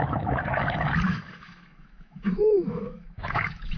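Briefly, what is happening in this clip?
Camera coming up from underwater to the ocean surface.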